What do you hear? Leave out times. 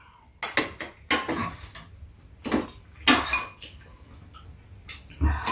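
Metal spoons scraping and clinking against a frying pan and bowls as fried rice is scooped and stirred: a string of short, irregular clatters.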